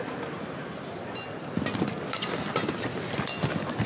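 Badminton rally: rackets striking the shuttlecock in a quick exchange, sharp cracks about half a second apart, the loudest in the second half, over a steady hum of arena crowd noise.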